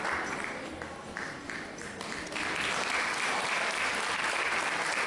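Audience applauding, thinning out about half a second in and swelling back to full strength about two and a half seconds in.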